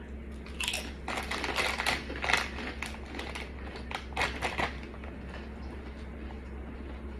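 Mouth crunching through a crisp tortilla chip: a run of crackly crunches from about half a second in until about four and a half seconds in, loudest near the middle.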